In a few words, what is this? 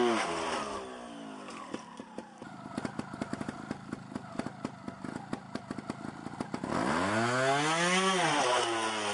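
motorcycle engine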